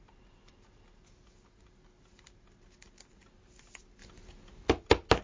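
A trading card being slid into a clear plastic sleeve and rigid toploader: faint plastic rustles and small ticks, then three sharp knocks in quick succession near the end.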